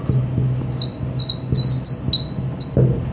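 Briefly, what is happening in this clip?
Marker squeaking on a glass lightboard as an equation is written.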